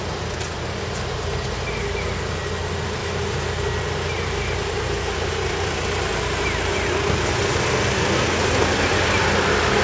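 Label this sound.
vehicle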